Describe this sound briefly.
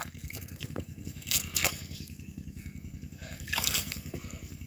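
Hands sloshing and splashing through shallow muddy water while groping for fish by hand, with a few sharper splashes and trickles. A steady low drone runs underneath.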